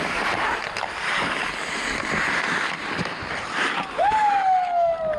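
Ice hockey skates scraping and carving the ice, with sharp clicks of sticks and puck. About three and a half seconds in, a single long shout rises and then slowly falls in pitch.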